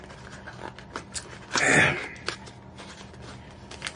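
A cardboard pie box and its plastic wrapper being handled and opened: scattered small clicks and crinkles, with one louder rustle about two seconds in.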